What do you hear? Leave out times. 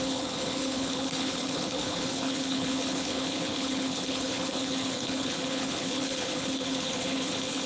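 Electric welding arc burning steadily on a steel tube, a continuous hiss and crackle over a low steady hum, with a few faint sharp ticks.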